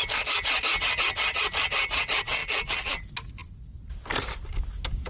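Hand saw cutting a dead wooden log in quick, even back-and-forth strokes, about six a second, stopping about three seconds in. A few light knocks and clicks follow.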